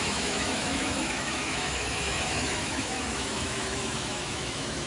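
Firework fountain spraying sparks, with a steady hiss that slowly dies down near the end.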